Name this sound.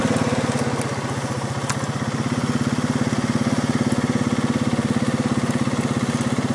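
ATV engine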